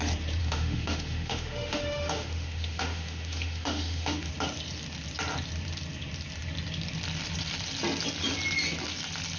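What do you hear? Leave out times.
Urad dal frying in hot oil in a metal kadai: oil sizzling.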